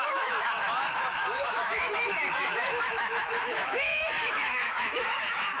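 A group of men laughing together at someone, many voices overlapping without a pause.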